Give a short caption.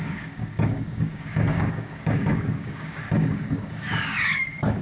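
New Year's Eve fireworks: rockets and firecrackers going off in irregular bangs, often several in quick succession.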